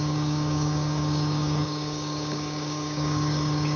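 Water running steadily from a handheld shower head in a bathtub, with a steady low hum under the hiss; it drops slightly for about a second in the middle.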